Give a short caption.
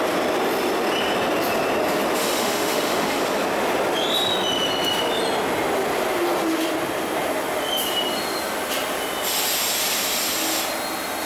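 R62 subway train pulling into an underground station, its wheels running and rattling over the rails in a steady rumble.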